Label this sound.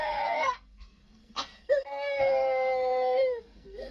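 child crying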